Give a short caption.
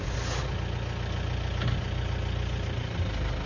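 Vehicle engine idling steadily.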